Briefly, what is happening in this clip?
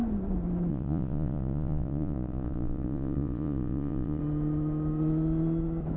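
BMW S1000RR's inline-four engine running under way, heard from on the bike with wind rush underneath.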